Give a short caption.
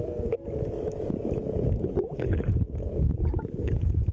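Muffled underwater water noise picked up by a camera held by a swimmer: low churning and sloshing that surges unevenly.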